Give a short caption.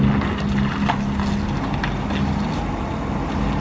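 Volkswagen Kombi van's engine running as the van drives slowly past.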